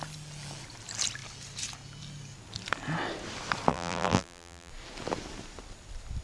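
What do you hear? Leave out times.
Handling noise of ice fishing: rustling of clothing and scraping on snow and ice, with several short louder swishes.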